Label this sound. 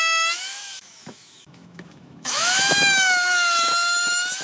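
power tool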